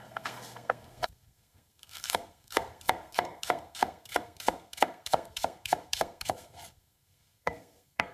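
Kitchen knife chopping vegetables on a wooden cutting board. A few cuts sound over a low steady hum, then after a short pause comes a regular run of about three chops a second, and two more single chops near the end.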